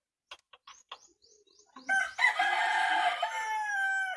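A rooster crowing once: one long call of about two and a half seconds, starting about two seconds in and falling slightly at the end. A few faint clicks come before it.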